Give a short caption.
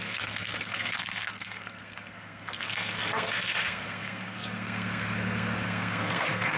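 Tractor-mounted backhoe digging in stony ground: the tractor's engine runs steadily while the steel bucket scrapes and knocks against rocks, with clusters of sharp rattling stone impacts as each scoop bites and is lifted.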